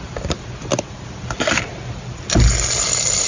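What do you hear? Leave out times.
Light crinkling and small clicks of a fidget spinner's plastic packaging being handled.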